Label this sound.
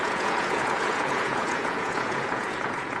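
applause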